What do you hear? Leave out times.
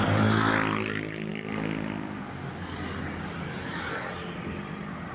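Road traffic passing close.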